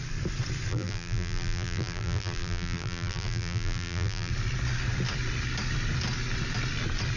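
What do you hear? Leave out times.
Wind buffeting the microphone of a camera mounted on a grounded hang glider's base tube: a steady low rumble with frequent small knocks and rattles.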